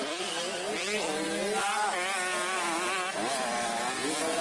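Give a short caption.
Motocross dirt bike engines revving hard, the pitch climbing and dropping again and again with throttle and gear changes.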